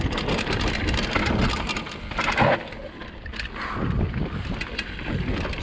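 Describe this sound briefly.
Mountain bike riding fast down a dirt and gravel trail: tyres rolling and crunching over the ground, the bike rattling over bumps, and wind on the microphone.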